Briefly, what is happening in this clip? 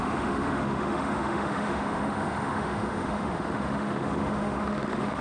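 Airbus H125 (AS350 B2 Écureuil) single-engine helicopter hovering low, its turbine and rotors running with a steady drone and blade beat.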